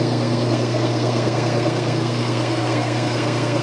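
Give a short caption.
Wood lathe running with a steady hum while a hand-held turning tool cuts into the spinning wooden workpiece, the shaving noise riding over the motor.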